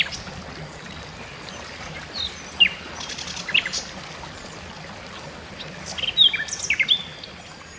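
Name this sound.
tractor engine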